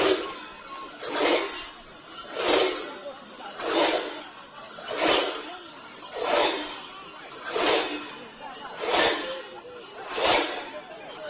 M.Lampis Mamoiada: Mamuthones Parade